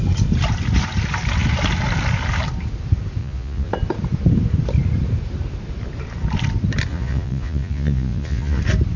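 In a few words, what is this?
water splashing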